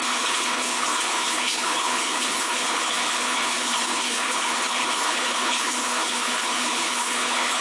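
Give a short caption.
1600-watt electric blender running flat out, grinding hard dried turmeric into fine powder.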